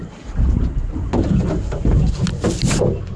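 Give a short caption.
Small boat adrift at sea: water sloshing against the hull with irregular low rumble and scattered sharp knocks.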